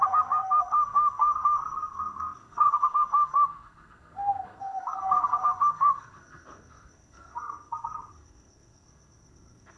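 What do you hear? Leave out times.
Zebra dove (perkutut) calling over and over: bursts of rapid, trilled cooing, some phrases dropping to a lower closing note, with short pauses between.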